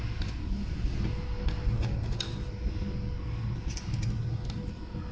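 Scattered light metallic clicks and taps of spray-gun parts being handled, as the fluid needle is slid into the back of the gun body, over a low steady hum.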